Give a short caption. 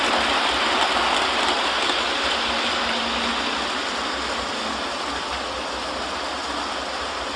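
Model train running on the layout's track.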